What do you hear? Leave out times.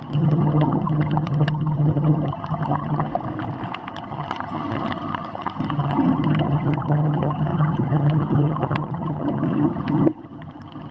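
Underwater water noise around a snorkeler's camera.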